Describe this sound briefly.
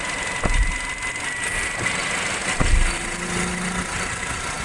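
Nissan Grand Livina engine idling with the AC compressor engaged, a jingling rattle coming from the compressor's magnetic clutch, whose rubber damper has worn away.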